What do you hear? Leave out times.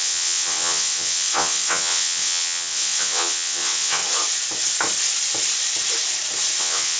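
Diced onion and red bell pepper sizzling in oil in a frying pan.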